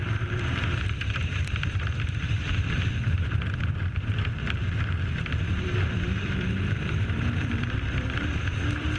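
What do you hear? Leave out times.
Race truck's engine running hard on a dirt oval, its pitch rising and falling repeatedly as the throttle comes on and off through turns and straights, with wind rushing over the microphone.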